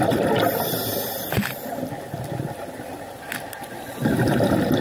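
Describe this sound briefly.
Scuba diver breathing through a regulator underwater.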